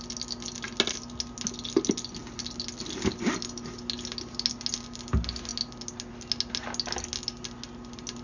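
Ghee melting and lightly sizzling with a fine, steady crackle in a heated stainless steel Instant Pot insert, with a metal spoon knocking against the pot a few times in the first half.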